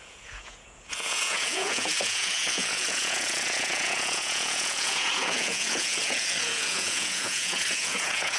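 A lit firework burning with a loud, steady hiss. It starts suddenly about half a second in and keeps going without a break.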